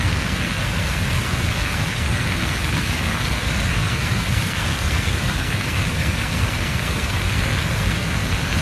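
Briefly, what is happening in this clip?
Water fountain running: falling water splashing steadily into its basin.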